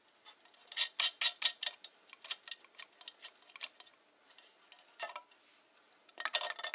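Small steel lock nut and star lock washer clicking and clinking against a machine screw's threads and a crimped ring terminal as the nut is spun down by hand, making a ground connection. The clicks come in several quick clusters with short pauses between them.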